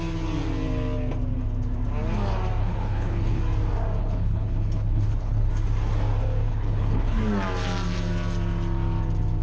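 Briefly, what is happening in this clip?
Cabin sound of a Mazda Miata race car's four-cylinder engine holding a steady low drone as the car creeps along without acceleration after a throttle cable problem. Other race cars pass several times, their engine notes sweeping past and falling in pitch.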